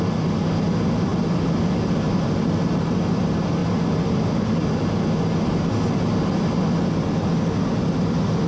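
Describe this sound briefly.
Rolls-Royce turboprop engine and propeller of a Cessna P210 Silver Eagle running steadily in flight, heard inside the cockpit as a loud, even drone with a strong deep hum.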